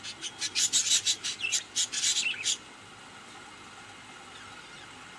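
Caged budgerigars giving a burst of harsh, raspy chatter with a couple of short chirps, lasting about two and a half seconds and then stopping.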